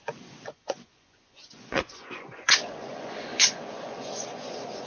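Fingernails picking and scratching at the edge of a sheet of patterned craft paper, trying to lift its backing: a few light ticks, then three sharp clicks about a second apart and one more near the end.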